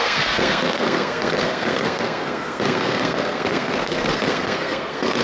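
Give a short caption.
Aerial fireworks shells bursting overhead in quick succession, with dense crackling.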